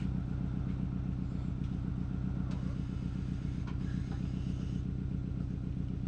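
2013 Subaru WRX's turbocharged 2.5-litre flat-four idling steadily through an Invidia N1 single-exit race exhaust, a low, evenly pulsing sound.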